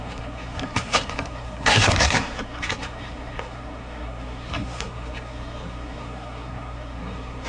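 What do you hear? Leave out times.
Tabletop handling sounds: a few knocks and clatters of a cardboard pizza box and a water bottle being set down.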